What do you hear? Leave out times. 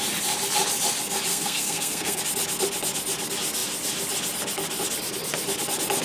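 Folded paper towel rubbed back and forth along a guitar fretboard, working in fretboard oil: a soft, steady scratchy rubbing with quick repeated strokes.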